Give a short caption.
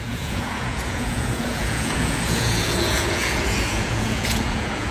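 City street traffic: a steady wash of road noise from cars and other vehicles driving past.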